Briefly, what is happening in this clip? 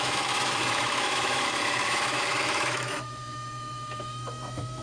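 Wood lathe running with a steady hum while a gouge cuts into a spinning oak blank.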